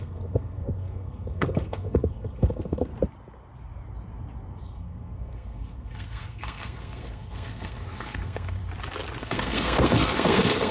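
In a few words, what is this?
plastic wrappers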